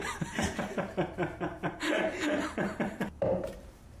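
Men laughing in quick repeated bursts, with a brief pause about three and a half seconds in before the laughter picks up again.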